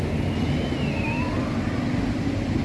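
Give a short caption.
Steady rumble and rush of a log flume's lift hill: water pouring down the lift ramp and the lift machinery running as the boat reaches it.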